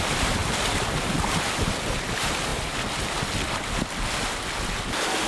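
Wind buffeting the microphone and water rushing past the hull of a moving boat, a loud, even rush with a heavy low rumble that drops off abruptly about five seconds in.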